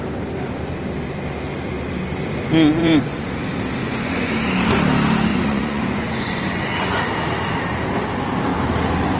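Steady outdoor background noise like distant road traffic, swelling briefly about halfway through. About two and a half seconds in comes a short, loud, wavering pitched sound in two parts.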